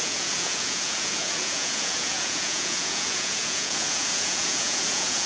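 Waterfall rushing: a steady, dense hiss of falling water, rising slightly in level about three and a half seconds in.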